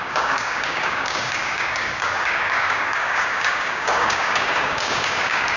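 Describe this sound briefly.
A low steady hum.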